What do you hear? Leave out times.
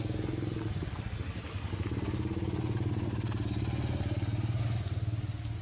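A motorbike engine passing.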